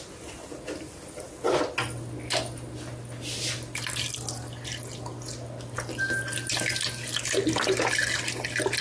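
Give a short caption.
Beef broth poured from a carton into a pot of browned ground turkey, diced tomatoes and green chilies, making a splashing stream.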